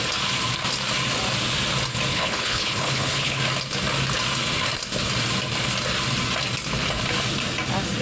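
Clams frying in hot oil with ginger in a wok, sizzling steadily while a wooden spatula stirs them, with many short clicks of shells knocking against the pan.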